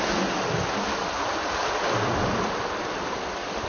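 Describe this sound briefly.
Sea waves washing against the rocks of a breakwater, a steady surf hiss that swells and eases, with wind gusting on the microphone as a low, uneven rumble.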